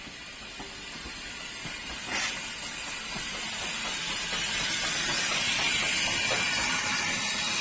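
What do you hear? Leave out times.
Avonside 0-6-0 saddle tank steam locomotive coming in slowly, its steam hiss growing louder as it draws alongside.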